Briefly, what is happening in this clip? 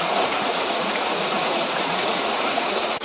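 Steady rush of flowing stream water, with a few short clicks heard over it.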